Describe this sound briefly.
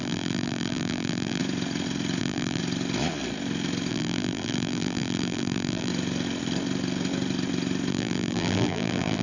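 Two-stroke GL5200M chainsaw engine turning the propeller of a large RC model plane: it runs at low revs with a few short blips of throttle.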